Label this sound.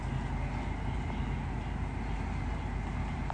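background hum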